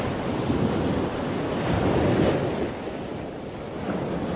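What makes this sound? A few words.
ocean waves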